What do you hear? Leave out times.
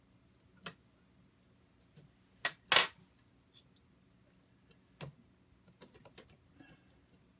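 Small metal parts of a model compressed-air engine clicking and clinking as they are handled and loosened by hand, in scattered light taps.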